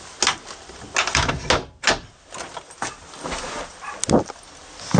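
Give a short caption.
Irregular knocks and thuds of someone moving about a small boat's cabin.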